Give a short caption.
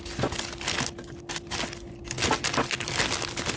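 Clear plastic freezer bag crinkling and rustling in irregular crackles as frozen börek rounds are slid into it by hand.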